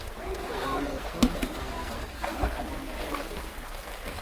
Lousã, Portugal, Piscina Municipal, Swimming pool ambient
swimming_pool. water, people talking, kids, people swimming, birds
21 June 2011, ~18:00